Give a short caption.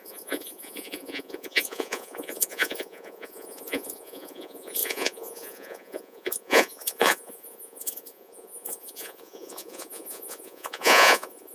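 Metal caulking gun clicking and rattling as its trigger is squeezed and released to press out caulk.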